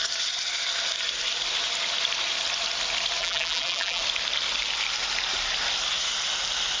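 Yogurt-marinated chicken pieces sizzling as they go into hot oil in a wok: the sizzle starts suddenly and goes on as steady frying while the pieces are stirred with a silicone spatula.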